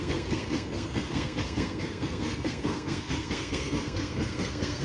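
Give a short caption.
Fully loaded freight train's covered open wagons rolling past close by.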